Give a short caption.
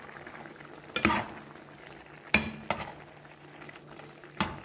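Chicken adobo simmering and bubbling in its soy-vinegar sauce as it reduces and thickens, while a metal spoon and slotted spatula stir the pieces, clinking and scraping against the pan about a dozen times at uneven intervals.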